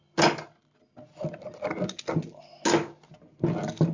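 Bar clamps being loosened and pulled off a glued-up plywood panel: a string of sharp knocks and clatters of the metal clamps against the wood and the bench.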